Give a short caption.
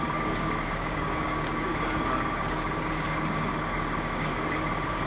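Heavy-haulage lorry's diesel engine idling steadily, with a constant high whine running over it.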